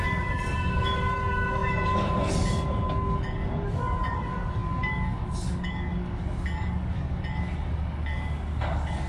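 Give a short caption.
Small diesel switcher locomotive hauling covered hopper cars at slow speed.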